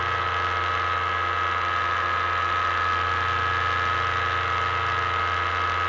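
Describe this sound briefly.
Paramotor engine and propeller running steadily in flight at constant power, a continuous drone with a high, steady whine over it.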